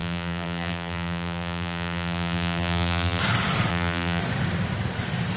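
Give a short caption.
Noodles sizzling in a hot wok over a gas burner.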